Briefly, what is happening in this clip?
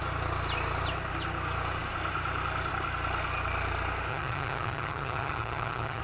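Farm tractor's engine running steadily while pulling a plough.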